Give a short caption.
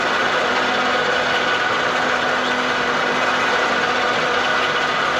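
Motor of an antenna tower lift running steadily as its carriage hoists a beam antenna up the tower, a constant mechanical hum and whir.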